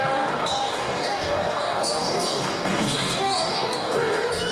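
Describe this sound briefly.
Basketball game noise in a gym: crowd and player voices, shoe squeaks and a ball bouncing on the hardwood floor.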